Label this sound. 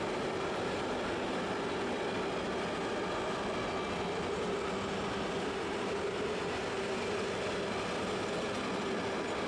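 freight train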